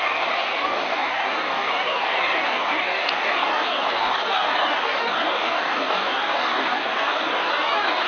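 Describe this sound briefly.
Shallow brook babbling over rocks and pebbles: a steady rush of running water.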